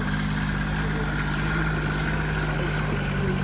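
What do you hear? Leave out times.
An engine running steadily at one pitch, a low, even drone.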